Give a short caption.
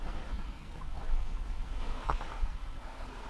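Wind rumbling on the microphone, a low, uneven buffeting, with a few faint clicks from fingers handling a fishing swivel and line.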